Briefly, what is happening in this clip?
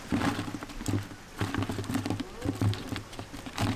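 Knife chopping on a cutting board in quick, repeated strokes, each a sharp knock with a low thud from the board, while raw squid is sliced for sashimi.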